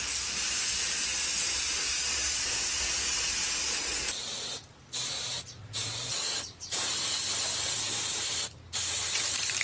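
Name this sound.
spray can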